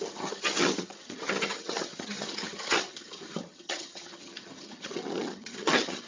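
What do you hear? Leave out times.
Packaging being torn open and handled.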